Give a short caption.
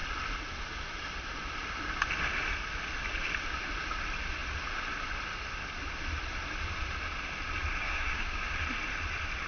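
River water rushing steadily over small rapids, with a low fluctuating rumble underneath.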